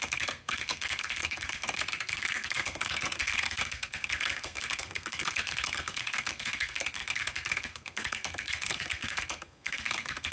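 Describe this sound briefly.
Fast, continuous typing on an AV3 mechanical keyboard with stock Zeal Clickiez switches, an FR4 plate and XMI keycaps.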